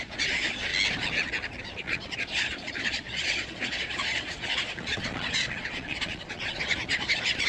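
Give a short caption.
A flock of black-headed gulls calling over one another without pause, with wings flapping, as the birds crowd in to be fed.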